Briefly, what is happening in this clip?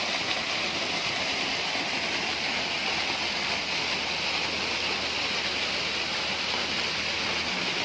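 Floodwater pouring down a rock face in a small waterfall and splashing onto stone below: a steady rushing.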